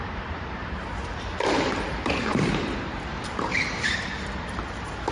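Tennis ball impacts from racket strings and court bounces: a handful of sharp pops at uneven spacing, the loudest a little under one and a half seconds in.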